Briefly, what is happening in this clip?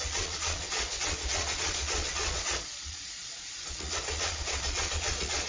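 Carrot being grated on a hand grater.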